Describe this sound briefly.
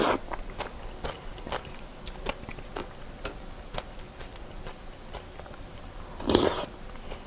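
Close-up eating sounds of boneless chicken feet in spicy broth: wet chewing and small mouth clicks.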